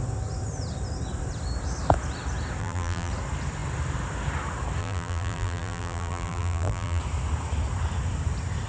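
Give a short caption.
Evening chorus of crickets and other insects, a steady high chirring over a low rumble.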